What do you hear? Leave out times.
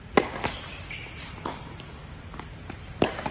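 Tennis rally on an indoor hard court: sharp pops of racket strings hitting the ball and the ball bouncing on the court.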